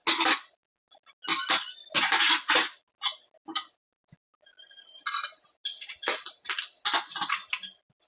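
Flat steel plates clinking and knocking against each other and the bench as they are handled and set in position: a series of short separate metal clinks.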